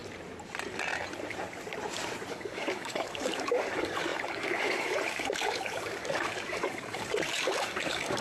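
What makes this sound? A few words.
lapping waves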